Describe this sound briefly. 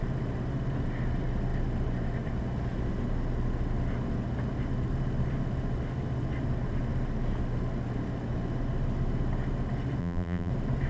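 Steady low background hum, with faint scratching of a pencil writing on paper.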